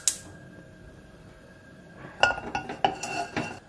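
Gas stove burner lighting with a couple of sharp igniter clicks, then, about two and a half seconds in, a metal non-stick pan set down on the burner grate, clanking and ringing for about a second.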